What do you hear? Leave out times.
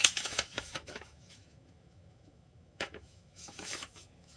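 Polymer banknotes and clear plastic binder envelopes being handled.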